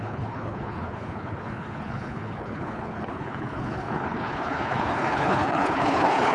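Road traffic noise: the rushing sound of a passing vehicle, swelling over the last few seconds.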